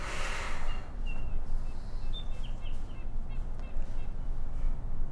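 A woman's sharp, breathy gasp right at the start and a second one near the end, in distress. Between them come a few faint, short, high chirps.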